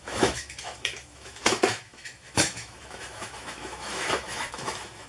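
Cardboard shipping box being slit with a utility knife and pulled open by hand: scraping and crackling of cardboard and packing tape, with a few sharp snaps in the first three seconds.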